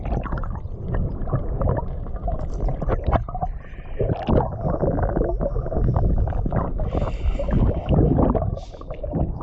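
Muffled underwater rumble and swish of water moving past a camera housing as a diver swims, scattered with small clicks and knocks.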